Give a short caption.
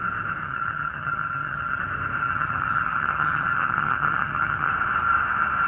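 A dense, continuous night chorus of black-spectacled toads (Asian common toads) calling together in a swamp, with a faint high cricket trill above it and a low hum underneath.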